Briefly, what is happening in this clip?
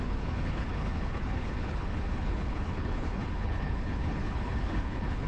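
Cab noise inside a 1989 Winnebago motorhome on the road: its Chevy P30 chassis's 7.4 L 454 big-block V8 running under way, mixed with road and wind noise, loud and steady.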